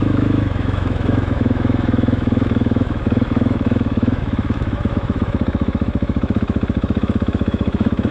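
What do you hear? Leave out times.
KTM motorcycle engine running at steady revs.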